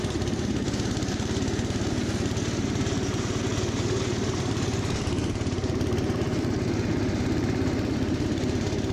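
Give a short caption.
Kohler K241 10 hp single-cylinder engine of a 1972 Gravely Commercial 10A tractor running steadily just after a cold start on choke.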